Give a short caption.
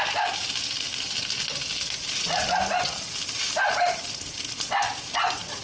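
Oil sizzling steadily in a wok as salted small fish fry, turned with chopsticks.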